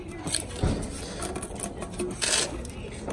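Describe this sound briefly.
Lid of a metal cookie tin being gripped and pried at by hand.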